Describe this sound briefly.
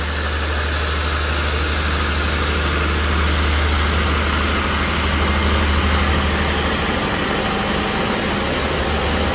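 State Railway of Thailand diesel-hauled express train pulling out of the station, its coaches rolling past with a steady deep drone and rumble that slowly grows louder.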